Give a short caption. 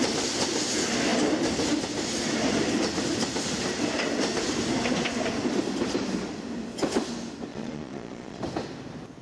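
Open box freight wagons rolling past close by, their wheels rumbling and clattering steadily over the rail joints.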